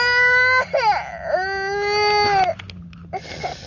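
Infant crying in two long wails, the second lower in pitch than the first, with a short wavering break between them about a second in; the crying drops away near the end.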